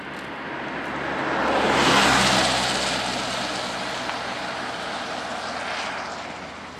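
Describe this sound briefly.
Motor vehicle engine and road noise.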